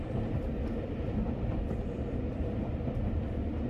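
Steady rumble of a moving steam-hauled passenger train, heard from inside the carriage.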